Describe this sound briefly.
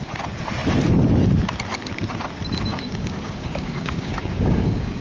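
Horse cantering across grass.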